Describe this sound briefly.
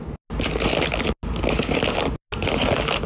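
Plastic candy wrappers and foil chip bags crinkling as they are handled and packed into containers.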